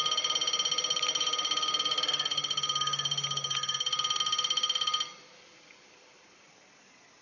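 Level-crossing warning bell ringing in rapid pulses while the barriers come down. It cuts off suddenly about five seconds in, once the barriers are fully down, leaving only faint background.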